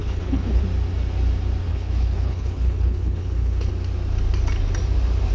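Wheeled Terex excavator's diesel engine running steadily close by, with a few light knocks about three and a half to four and a half seconds in and the engine growing a little louder near the end.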